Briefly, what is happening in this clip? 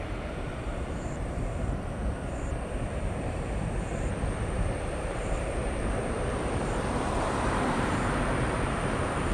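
Twin jet engines of a Southwest Boeing 737 at takeoff power: a deep, steady rumble, loudest as the takeoff roll begins. It fades slowly as the jet rolls away and climbs out.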